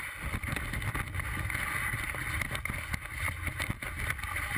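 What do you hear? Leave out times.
Skis running through deep powder snow, heard from a camera mounted on the ski. A steady rush of snow and wind over a low rumble, dotted with small ticks as snow sprays against the camera.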